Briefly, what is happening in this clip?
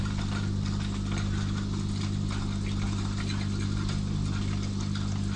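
Aquarium pump running: a steady low hum with water trickling faintly. A few small clicks or taps break in.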